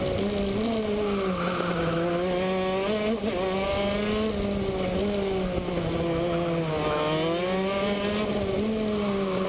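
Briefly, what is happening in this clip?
Shifter kart's two-stroke gearbox engine at racing speed.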